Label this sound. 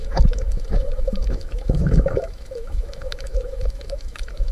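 underwater water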